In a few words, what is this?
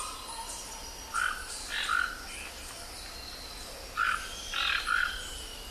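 animal calls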